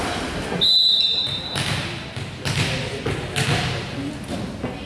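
A referee's whistle blows once about a second in, a short steady blast: in volleyball the signal for the server to serve. Players and spectators chatter around it, echoing in a large gym.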